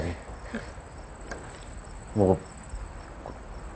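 Crickets chirping steadily in a high, even trill as a night-time background, with one short voice sound about two and a half seconds in.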